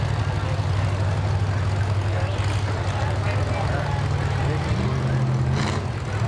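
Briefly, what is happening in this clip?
Demolition derby cars' V8 engines rumbling at low speed.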